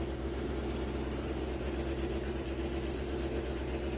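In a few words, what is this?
race car engine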